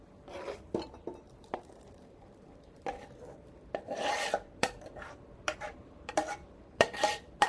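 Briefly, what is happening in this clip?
A spoon scraping and knocking against a cooking pot in irregular clicks as cooked oatmeal is scooped out into a ceramic bowl.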